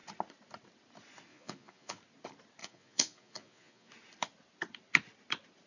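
Lavender slime being poked, pressed and pulled with the fingers, giving an irregular run of sharp sticky clicks, two or three a second.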